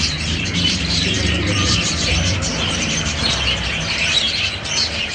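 Many small caged birds chirping and twittering together in a dense, unbroken chatter, with a faint low rumble underneath.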